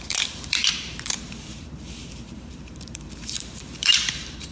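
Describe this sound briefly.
Clear Scotch tape being pulled off a handheld dispenser and torn on its cutter, with scattered sharp clicks, snaps and short rasps of tape handling in small clusters.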